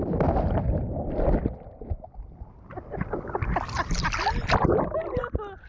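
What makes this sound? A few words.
water splashing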